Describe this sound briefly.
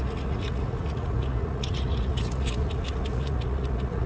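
A pepper-spray keychain and keys jangling and clicking as they are handled, over the steady low hum of a car interior.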